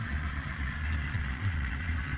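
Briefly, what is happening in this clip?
Steady running noise of a train in motion: a continuous low rumble with a constant higher hum over it, unchanging throughout.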